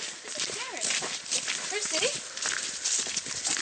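Footsteps of several people walking through woodland undergrowth: a run of short, irregular steps, with quieter voices talking beneath them.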